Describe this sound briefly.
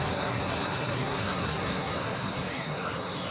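Outdoor ambience by the bayou.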